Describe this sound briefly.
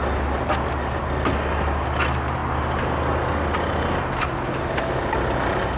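Heavy machinery engine running with a steady low rumble, with many short sharp knocks and clanks throughout.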